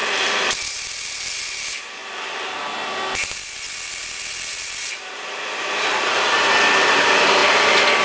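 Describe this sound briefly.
Arc welding by a robot's gas-shielded wire-feed torch on a motorcycle frame: a continuous crackling hiss of the arc.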